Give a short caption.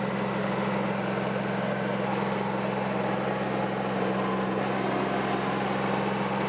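Mini excavator's engine running steadily, a constant hum that holds the same pitch and level throughout.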